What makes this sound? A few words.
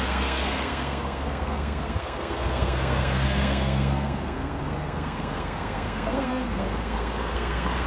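passing cars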